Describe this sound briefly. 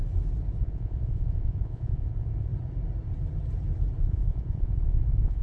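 Steady low rumble of a car driving slowly, heard from inside the cabin: engine and tyre noise on the road.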